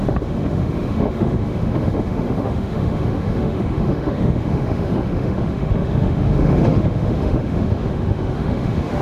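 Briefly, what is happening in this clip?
Steady road and engine noise of a vehicle moving along a highway, with wind on the microphone.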